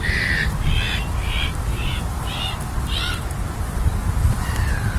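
A bird giving a series of about six short, harsh calls roughly half a second apart, which stop about three seconds in.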